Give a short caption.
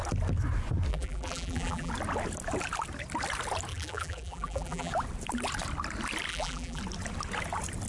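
Kayak paddling on a lake: water splashing and dripping off the paddle blades in a run of short strokes, and water lapping at the hull.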